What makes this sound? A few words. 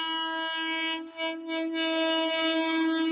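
train horn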